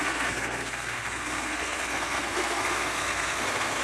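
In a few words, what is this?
toy train locomotive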